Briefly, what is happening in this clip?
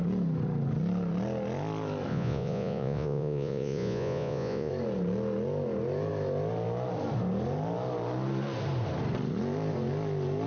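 Side-by-side UTV engine revving hard and dropping off over and over under load as it climbs a steep rocky hill.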